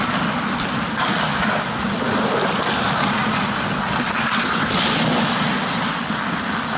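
Steady rushing noise of an ice hockey game heard from a helmet-mounted camera, with light scrapes and taps of skates and sticks on the ice scattered through it.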